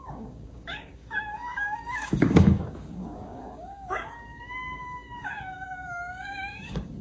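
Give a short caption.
Bengal kittens yowling at each other in a scuffle: several drawn-out, wavering calls.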